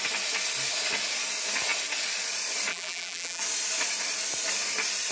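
BLACK+DECKER steam mop's grout-cleaning nozzle jetting steam into a tile grout line: a steady hiss with irregular small pops and spits of water.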